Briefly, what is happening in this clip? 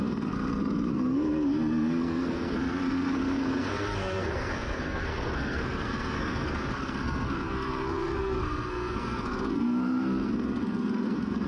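Honda CR250 two-stroke dirt bike engine being ridden hard on a dirt motocross track, revving up and dropping off over and over as the rider works the throttle through the corners and straights. It is heard close up from a camera on the bike.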